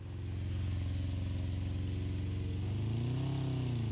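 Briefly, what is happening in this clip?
Honda CBR600 inline-four motorcycle engine in a home-built reverse trike, revving and pulling away, its note climbing and dropping back again and again as it accelerates up through the gears.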